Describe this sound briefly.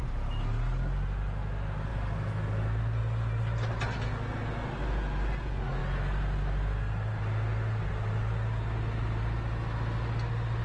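Massey Ferguson tractor's diesel engine running from inside the cab.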